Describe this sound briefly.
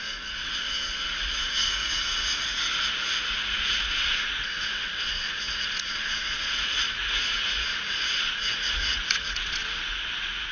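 A motocross bike's engine runs ahead at varying revs, rising and falling. It is mixed with steady wind rush and the hiss of skis on snow, heard from the skier being towed behind it on a rope.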